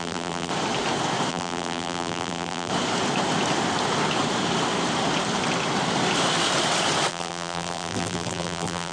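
Rain falling outside a window, a steady hiss that grows louder about two-thirds of the way through.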